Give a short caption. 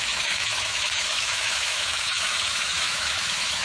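Whole fish sizzling in a hot aluminium pot, a steady hiss of frying.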